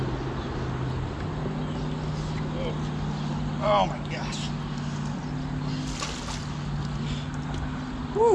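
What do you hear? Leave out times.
Steady hum of road traffic with low engine drones shifting in pitch.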